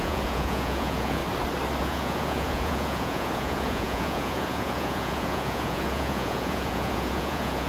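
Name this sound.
creek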